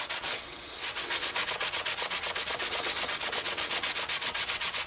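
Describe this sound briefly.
Cloth rubbed briskly back and forth over a black leather holster, buffing off leather conditioner: quick, even swishing strokes with a few short pauses.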